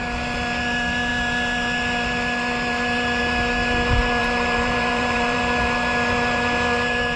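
Toy bubble machine running, its small fan motor giving a steady whine with several even tones that fades a little near the end.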